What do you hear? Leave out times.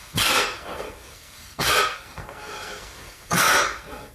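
A person breathing hard through exercise reps.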